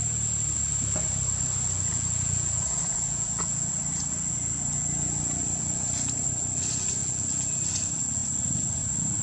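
A steady low rumble with a continuous high-pitched whine over it, and a few faint rustles or clicks near the end.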